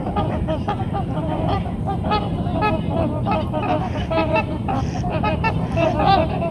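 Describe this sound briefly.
A flock of trumpeter swans calling, many short, horn-like honks overlapping.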